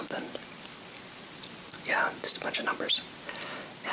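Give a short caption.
A person whispering in short phrases with brief pauses between them.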